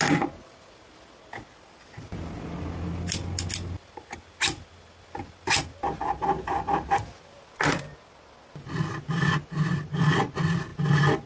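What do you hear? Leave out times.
Handling noises from a steel vernier caliper and a block of amber: sharp clicks and knocks as the block is picked up and set down, and stretches of metal scraping as the caliper jaw is slid along its beam and against the block.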